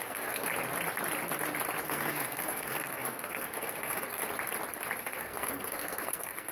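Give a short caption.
Audience applauding steadily, dense clapping with a few voices and brief calls from the crowd.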